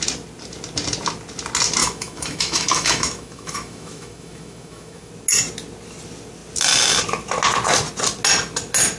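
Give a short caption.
Clusters of small clicks, taps and scrapes of hard plastic and metal as the white plastic discharge elbow is unfastened and pulled off a garbage disposal's outlet.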